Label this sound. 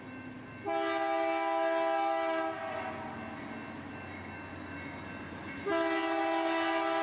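train horn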